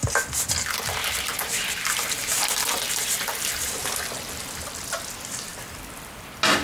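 Cherry-wood ash for a glaze being sifted from a metal bowl into a pail of water: a steady light patter and scratching with many small clicks. One louder, brief sound near the end.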